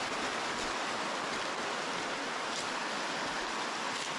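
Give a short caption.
Small waterfall cascading over rock slabs into a stream: a steady rush of water.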